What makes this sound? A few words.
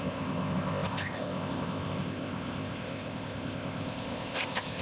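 backhoe loader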